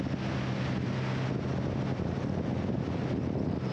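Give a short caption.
Motorcycle engine running at a steady cruising speed, with wind rushing over the microphone.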